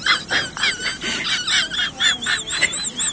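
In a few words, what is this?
animal calls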